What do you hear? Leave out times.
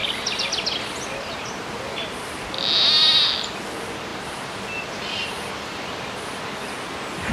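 Woodland bird calls.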